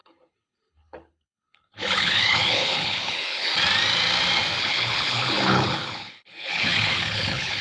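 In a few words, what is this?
electric drill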